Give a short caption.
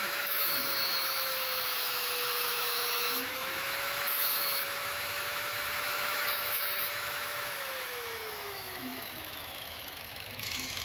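Angle grinder spinning up and cutting the iron rear shaft of a hammer-drill armature in several passes, its motor whine dipping in pitch under load, with loud gritty cutting noise.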